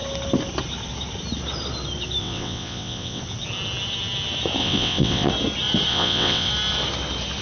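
Steady chorus of insects with a faint high pulsing trill above it. A few sharp clicks and knocks stand out, the loudest pair about five seconds in.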